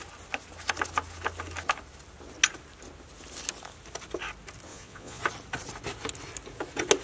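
Irregular light clicks and taps of a gloved hand working a small loosened bolt and a plastic wiring connector free on an engine's intake manifold.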